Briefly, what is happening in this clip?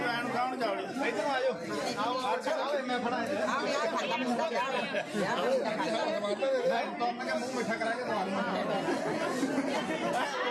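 Many people talking at once: a steady babble of overlapping conversation.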